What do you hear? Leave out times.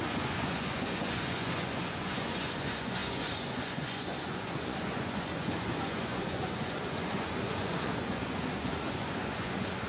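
Trains passing at close range: wheels rumbling on the rails.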